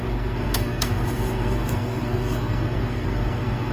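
Click of the push-button power switch on an HP E3614A DC power supply being switched on, about a second in, over a steady low hum.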